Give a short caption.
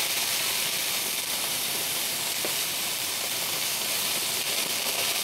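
Thick Denver cut of beef sizzling faintly as it sears over a gas grill's infrared sear burner, a steady hiss with an occasional faint tick.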